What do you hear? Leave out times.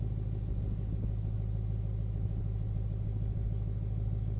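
BMW E90 M3's V8 idling through a Meisterschaft GT exhaust during its cold start.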